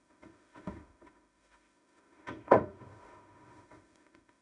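Light knocks and bumps of a fascia board being handled and pressed into place against a roof eave, with one louder knock about two and a half seconds in.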